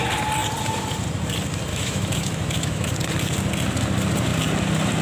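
Small motorcycle engine running, getting louder near the end as it approaches.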